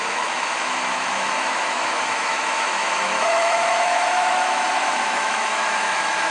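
Desktop 3D printer printing its first layer: a steady fan whir with the faint whine of the stepper motors, one tone rising slightly about three and a half seconds in.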